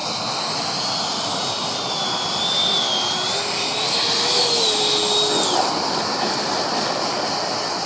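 Electric ducted fan of a Freewing JAS-39 Gripen RC jet (9-blade 80 mm Jetfan) whining, its pitch wavering, then falling away abruptly about five and a half seconds in. A steady rushing noise remains.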